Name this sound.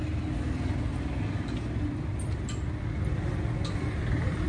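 traffic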